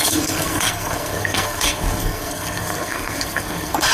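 Liquid bubbling at a low boil in pots on a stove. Two sharp clicks come about one and two seconds in.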